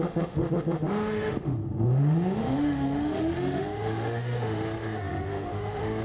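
High-performance car engine heard from inside the cabin on a launch-control start: revving in short bursts, then after a brief drop a hard full-throttle pull with the pitch climbing steadily, dipping at upshifts about halfway through and near the end.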